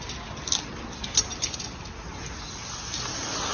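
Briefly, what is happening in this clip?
A cat chewing on a grilled chicken foot: faint, irregular crunching clicks.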